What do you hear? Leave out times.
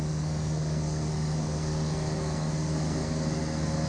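Cessna 172's piston engine and propeller running steadily in flight, heard from inside the cabin as a loud, even drone at a constant pitch.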